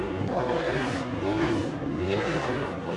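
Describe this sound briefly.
Polaris RZR side-by-side's engine revving hard under load while climbing a steep rocky hill, its pitch rising and falling over and over as the throttle is worked.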